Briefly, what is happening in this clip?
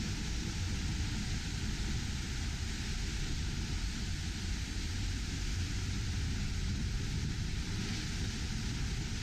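Seljalandsfoss waterfall's falling water close up: a loud, steady rush with a heavy low rumble.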